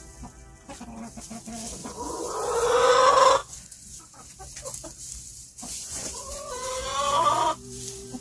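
Rhode Island Red hens calling: a drawn-out call rising in pitch about two seconds in, the loudest sound, and a second shorter rising call near the end.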